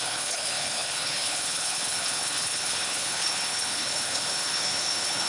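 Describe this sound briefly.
Handheld electric power tool run as the load on a small petrol generator set, its motor whining steadily over the running engine.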